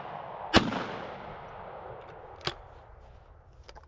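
One shotgun shot about a second in, its echo rolling away over the next two seconds. A fainter sharp crack follows about two seconds after the shot.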